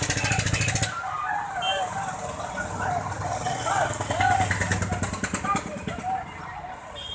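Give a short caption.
Roadside traffic.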